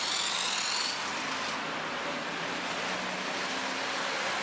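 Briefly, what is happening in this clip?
Small electric motor of a 1:24-scale radio-controlled toy car.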